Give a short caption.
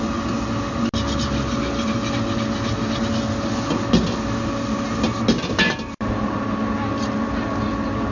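A metal spatula scraping and clacking against a wok while stir-frying rice, with scattered sharp knocks, over a steady droning machine hum.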